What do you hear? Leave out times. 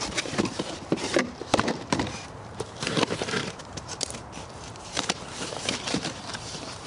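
Cardboard shipping boxes being slit open with a knife and their flaps pulled apart and handled: irregular scraping, rubbing and crackling of cardboard, with light knocks.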